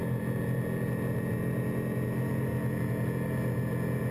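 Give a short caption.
Seven Marine 557 supercharged V8 outboard running hard at a steady high speed, its pitch holding constant throughout.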